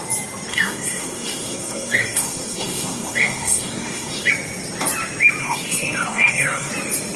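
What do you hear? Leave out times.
Several wild birds chirping and calling in short rising and falling notes, with a couple of quick trills, over a steady high-pitched buzz.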